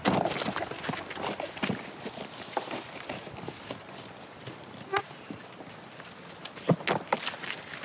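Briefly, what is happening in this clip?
Scattered rustling, scraping and knocking of gear being packed.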